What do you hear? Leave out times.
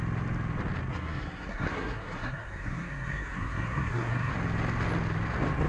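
Triumph Street Twin's 900 cc parallel-twin engine being ridden.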